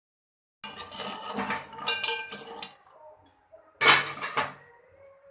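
Metal cookware clattering and clinking, starting about half a second in, with one loud metallic clank just after three and a half seconds in.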